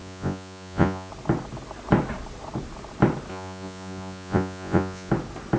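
Soft bread dough being kneaded by hand on a floured wooden board: about a dozen dull thumps and slaps as the dough is lifted and pressed or dropped back onto the board, with a short pause in the middle.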